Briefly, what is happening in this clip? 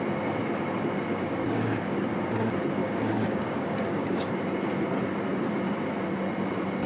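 Steady running noise inside a JR Kyushu 813 series electric multiple unit's motor car at speed: wheel-on-rail rumble with the constant hum of the traction equipment.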